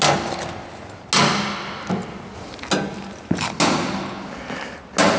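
Screwdrivers working at stuck screws in the sheet-steel cabinet of an old P&H AC arc welder: several sharp metal clanks at irregular intervals, each ringing briefly in the steel case.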